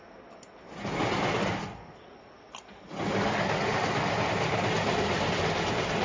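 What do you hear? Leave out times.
KBL-48-120 wire harness braiding machine running with a dense mechanical clatter from its moving bobbin carriers.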